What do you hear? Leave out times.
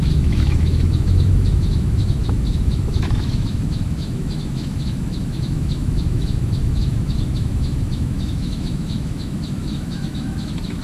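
Outdoor ambience.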